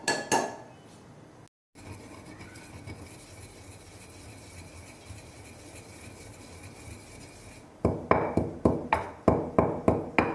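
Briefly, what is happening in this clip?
A metal spoon clinking and scraping through cumin seeds dry-roasting in a nonstick frying pan.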